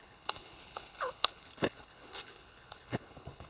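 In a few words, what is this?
cat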